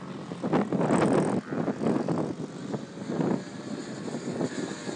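Small youth quad bike engines running as the riders pass close by on a dirt track, the sound surging and easing unevenly.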